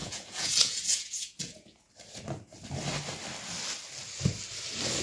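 Cardboard flaps and plastic bubble wrap rustling and crinkling in irregular bursts as a wrapped item is pulled out of a cardboard box.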